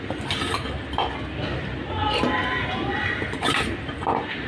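A metal spoon clinking and scraping against bowls while sauce-coated fried pakodas are spooned from a steel bowl into a ceramic serving bowl. There are a few sharp knocks at irregular intervals.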